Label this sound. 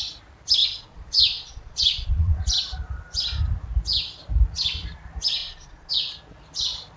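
bird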